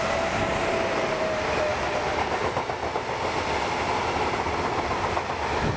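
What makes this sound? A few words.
freight train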